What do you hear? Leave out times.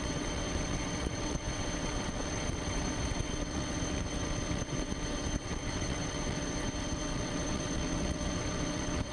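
Motor and propeller of a small aircraft running at steady power, heard from the camera on board, with wind rushing over the microphone; a steady whine sits on top of the noise throughout.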